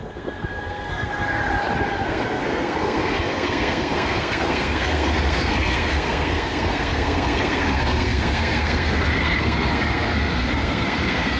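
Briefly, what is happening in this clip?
A freight train hauled by two Class 4700 electric locomotives passes: a loud steady rumble and rattle of locomotives and wagons on the rails, with wheels squealing at times.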